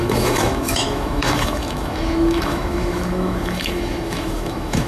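A utensil and a plastic colander knocking softly as chopped raw liver is tossed in flour. Four sharp clicks come in the first second and a half, then faint rustling with two more single taps.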